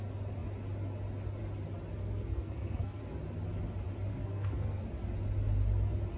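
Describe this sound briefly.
Transperth A-series electric multiple-unit train heard from inside the carriage: a steady low hum while standing at the platform.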